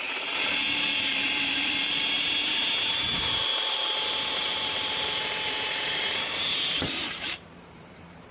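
Cordless drill running steadily with a whine, drilling out a built-in well nut in a plastic kayak hull. It runs for about seven seconds and then cuts off.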